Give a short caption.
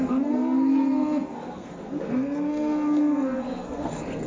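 Cattle mooing.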